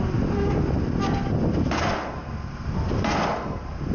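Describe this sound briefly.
Pile hammer driving a pile.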